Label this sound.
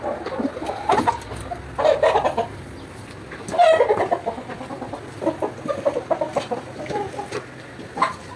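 chicken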